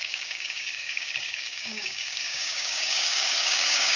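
Browned lamb and spices sizzling in a hot oiled pot as a wooden spoon stirs. About three seconds in, hot water from a kettle is poured onto the meat and the sizzle swells into a louder hiss: the water being added to start the sauce.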